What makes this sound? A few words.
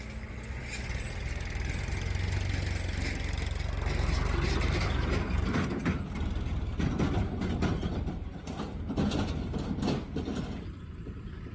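tractor engine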